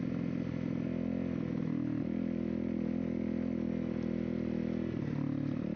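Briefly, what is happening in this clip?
Honda CRF250L dirt bike's single-cylinder four-stroke engine running under way, its revs climbing and dropping again and again as the throttle is opened and closed.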